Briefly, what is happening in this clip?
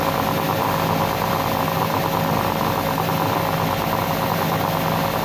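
Belt sander running steadily after being switched on: a constant motor hum with the rush of the moving sanding belt, unchanging throughout.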